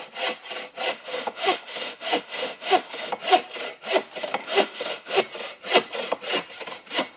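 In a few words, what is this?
hand saw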